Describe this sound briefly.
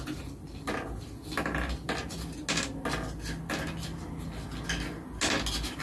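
Chopsticks clicking and beans dropping into small dishes as beans are picked up one at a time.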